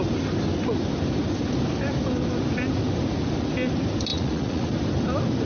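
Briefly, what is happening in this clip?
Steady rushing of a fast, shallow river running over rapids, a constant low rush of water.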